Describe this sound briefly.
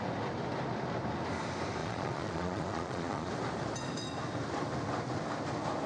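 Historic tramcars running on wet street tracks, with a steady rumble of wheels on rails.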